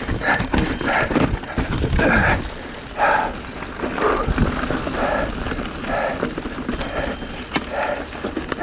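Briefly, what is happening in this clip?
Mountain bike ridden over rocky dirt singletrack: tyres crunching over loose stones, the bike rattling on rocks, with a rumble of wind and ground noise.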